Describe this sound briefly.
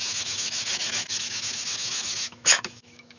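Pine board being sanded by hand.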